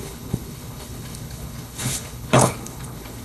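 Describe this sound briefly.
Scattered, irregular small clicks and knocks of small metal lighter parts being handled on a workbench, over a steady low hum, with a few sharper knocks spread through.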